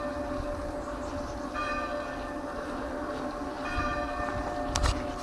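A bell tolling, struck about every two seconds, its hum ringing on between strokes.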